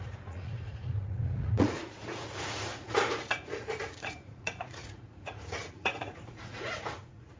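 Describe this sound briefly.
Steel dishes and cutlery clinking and clattering in a run of irregular knocks while cut apple is handled, over a low steady hum.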